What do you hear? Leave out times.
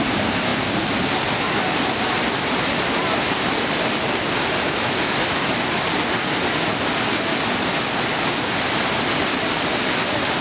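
Small waterfall cascading over rocks: white water rushing and splashing, a steady, loud, unbroken noise.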